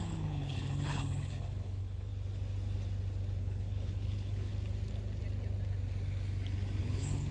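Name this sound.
SUV engine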